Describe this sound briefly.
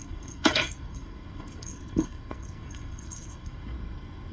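Light metallic jingling in short bursts as a cat toy is flicked about on a carpeted scratching ramp.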